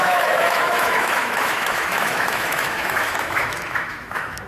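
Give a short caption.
Audience applauding.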